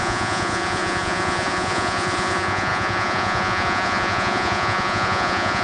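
Motor-driven grape crusher with a wooden hopper running steadily: an even mechanical hum with several held tones.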